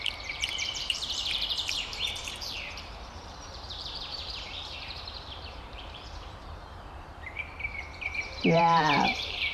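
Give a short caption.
A chorus of small birds chirping and twittering without pause, with scattered sharp clicks.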